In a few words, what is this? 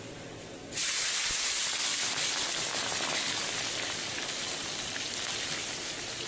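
frying food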